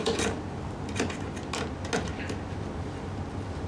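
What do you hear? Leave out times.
Screwdriver tip prying at the metal hinge piece inside an Apple Cinema Display's aluminium stand: a scatter of small sharp metal clicks and ticks.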